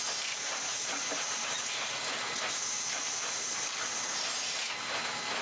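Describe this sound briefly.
High-speed top-load cartoning machine running: a dense, rapid mechanical clatter under a steady hiss.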